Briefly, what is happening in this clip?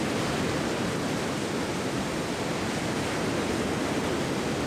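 Ocean surf breaking on a beach.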